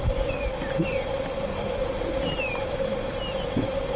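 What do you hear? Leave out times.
Bush ambience: a steady insect drone with birds calling in short, high chirps throughout.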